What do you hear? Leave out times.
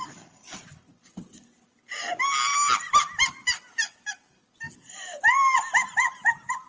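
A woman shrieking with hysterical, high-pitched laughter in two long runs of rapid bursts, picked up by a security camera's microphone.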